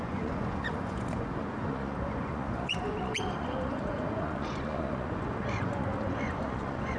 night sounds in boat marina, Helsinki
recorded during the emporal soundings workshop